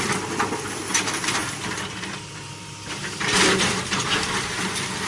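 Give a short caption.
Excavator's diesel engine running steadily under load while its steel bucket scrapes and knocks against broken concrete slabs and rocks in shallow water, in repeated clattering strikes.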